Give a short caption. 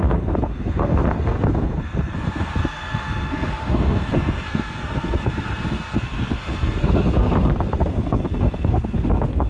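Strong wind buffeting the phone microphone in gusts, a loud rumbling noise that swells and drops throughout, with a faint steady whine above it.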